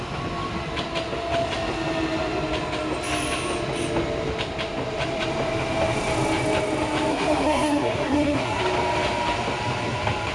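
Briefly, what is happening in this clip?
Kintetsu electric trains, a Series 21 commuter set and an Urban Liner Next limited express, running past close by. Their inverter-driven traction motors whine in several tones that slide up and down over a rumble of wheels on rail joints.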